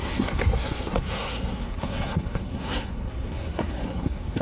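Footsteps of a person walking up a stony, mossy slope: a loose, uneven series of crunching steps that grow fainter as the walker moves away.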